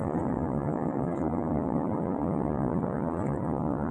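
Steady background rumble and hiss, even in level throughout, with a faint low hum, typical of machinery or a fan running continuously.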